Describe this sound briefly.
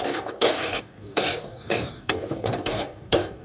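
Steel spoon scraping and stirring oil-coated mustard oil cake granules in a frying pan.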